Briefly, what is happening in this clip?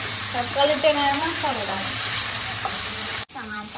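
Curry masala frying in hot oil in a pan.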